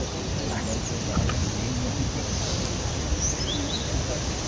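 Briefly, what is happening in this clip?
Outdoor ambience: a low, uneven rumble of wind on the microphone.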